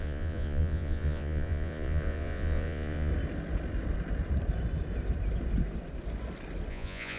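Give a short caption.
A cast net being hauled in by its rope through pond water.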